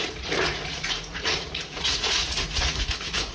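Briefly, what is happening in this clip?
Clothes being hand-washed in a plastic basin of soapy water: wet fabric sloshing and squelching as it is rubbed and squeezed, in irregular strokes.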